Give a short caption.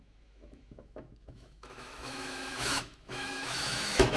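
Power drill cutting a 22 mm hole through a boot trim panel.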